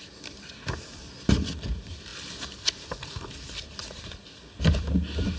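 Papers being handled and knocks on a lectern, picked up close by the lectern microphone: scattered taps and thumps, the loudest a little over a second in, with a cluster of dull thumps near the end.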